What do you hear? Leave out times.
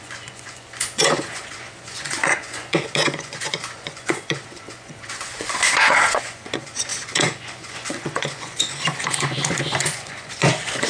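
Tools and boards handled on a wooden workbench: irregular clicks, taps and clatter.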